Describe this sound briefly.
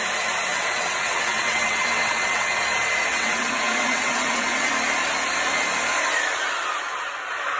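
Small handheld power tool running steadily with a high whine while cutting the arm off a clay sculpture at the shoulder.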